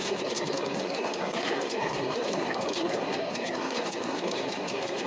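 Chisel-tip Sharpie marker scraping and squeaking across paper while words are written, in many short strokes, with a louder stroke at the start and another about a second in.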